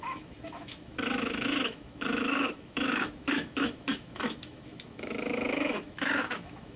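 One-month-old Shih Tzu puppies growling in play as they wrestle: three longer rough growls of under a second each, with short yips in between.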